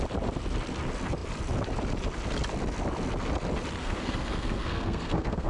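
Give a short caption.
Wind buffeting a GoPro action camera's microphone as a mountain bike rolls down a dirt trail, with steady tyre noise and frequent small knocks and rattles from the bike over rough ground.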